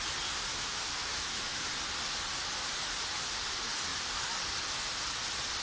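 Steady rush of the 9/11 Memorial reflecting pool's waterfalls: water cascading down the pool's walls into the basin.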